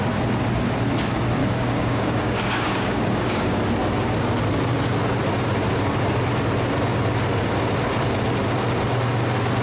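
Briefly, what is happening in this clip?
Steady loud drone of commercial kitchen machinery, the fans of a conveyor pizza oven and its hood, with a low hum under an even rush and a few faint clicks.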